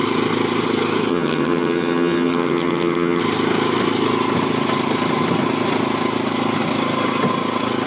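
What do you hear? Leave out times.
Kubota TF 65 two-wheel tractor's single-cylinder diesel engine running steadily while the machine drives along, with a few brief clatters.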